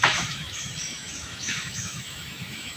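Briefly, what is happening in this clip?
Repeated short high chirps over a steady high buzz.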